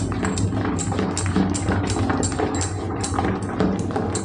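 A hand beats thick soaked-and-ground urad, moong and chana dal batter in a steel bowl, with rhythmic wet slaps and scrapes at about four strokes a second. This is the beating that whips air into the batter so the bhallas come out soft and spongy.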